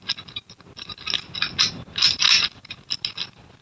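Plastic Gear Cube puzzle being turned by hand: a quick series of faint plastic clicks and scratchy gear-teeth runs. The longest and loudest run comes about two and a half seconds in.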